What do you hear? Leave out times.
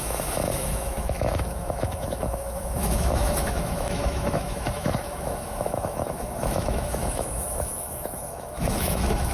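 Steady road and engine rumble of a Mercedes-Benz 1626 coach on the move.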